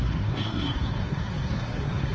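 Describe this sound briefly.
Busy street background: a steady rumble of road traffic with indistinct voices, and a few short horn toots.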